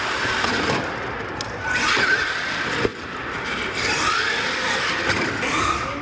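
Electric motors of an R/C monster truck whining up and down in pitch as the throttle is worked during freestyle stunts, with a sharp knock about two and a half seconds in as the truck hits the floor.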